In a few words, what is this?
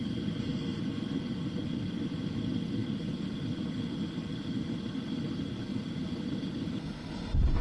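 rumble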